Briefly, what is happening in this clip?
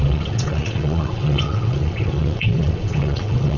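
Kachoris frying in oil in an aluminium kadai, a gentle bubbling sizzle from oil kept only lightly hot on a low flame so the thick kachoris cook through. A steel spatula scrapes and clinks against the pan as they are turned.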